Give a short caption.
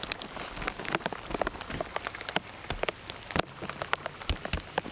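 Rain falling steadily, a dense patter of drops close to the microphone.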